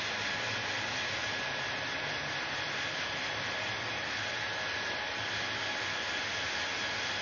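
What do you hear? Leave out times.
Handheld hair dryer blowing steadily.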